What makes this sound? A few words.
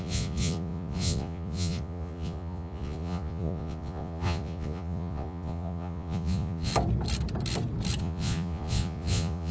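ratchet wrench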